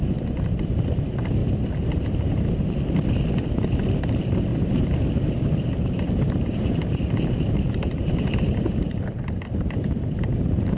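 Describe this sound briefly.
Wind rushing over a camera on a hang glider's keel in flight.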